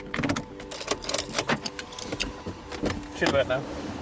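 Sharp clicks and knocks of things being handled inside a car cabin, in clusters about half a second, a second and a half and three and a half seconds in, with a brief voice near the end.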